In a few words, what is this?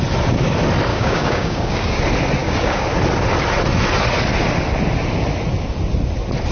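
ocean waves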